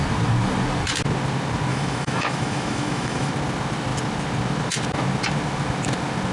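Small scattered metal clicks and taps from motorcycle carburetor parts and a screwdriver being handled during disassembly over a steel tray: four sharp clicks, the loudest about five seconds in.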